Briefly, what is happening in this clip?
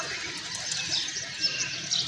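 Domestic pigeons cooing around a rooftop loft, with bursts of wing-flapping as birds take off and circle.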